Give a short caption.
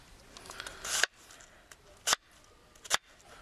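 Kitchen knife cutting through cabbage and knocking on a wooden cutting board.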